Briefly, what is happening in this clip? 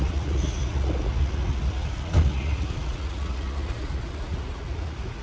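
Street traffic: a steady low rumble of passing vehicles.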